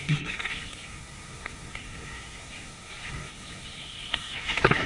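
Outdoor nest-camera sound of forest songbirds chirping in the background over a steady low hum. A short cluster of clicks and rustling comes about five seconds in.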